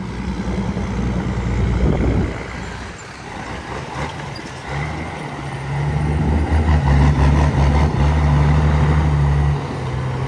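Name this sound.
dump truck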